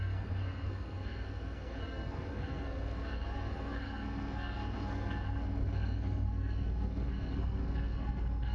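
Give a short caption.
Diesel locomotives at the head of a freight train approaching, their engines running with a steady low rumble that slowly grows louder.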